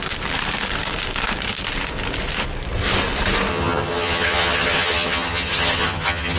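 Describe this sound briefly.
Crumbled yellow gym chalk being squeezed and crushed in the hands: a steady run of soft crunching and crackling as the pebbles break down into powder.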